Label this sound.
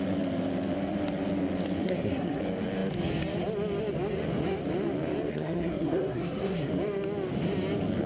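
motorcycle engine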